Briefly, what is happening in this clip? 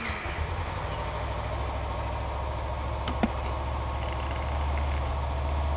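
Kawasaki Ninja 300's parallel-twin engine starting suddenly and settling into a steady idle.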